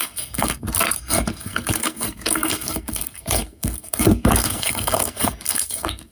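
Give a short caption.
White slime being stretched, folded and pressed between the fingers, giving dense, irregular crackling and popping clicks in runs with short pauses between handfuls.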